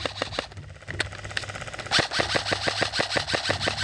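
Airsoft rifle firing in full-auto bursts: a short burst ending about half a second in, a couple of single shots, then a longer burst of about seven shots a second from about two seconds in.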